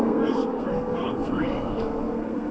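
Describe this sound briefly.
Nissan GT-R racing past at very high speed.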